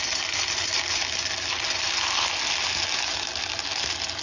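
Freshly roasted coffee beans poured in a steady stream into a glass measuring jug, a dense continuous rattle of beans clattering against the glass and each other.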